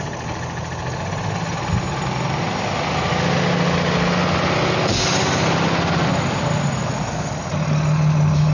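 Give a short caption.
Freightliner M2 day-cab tractor's diesel engine idling.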